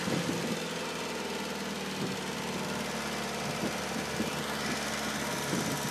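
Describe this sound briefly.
Four-cylinder Datsun A12 engine of a mini Cat Challenger tracked tractor running steadily.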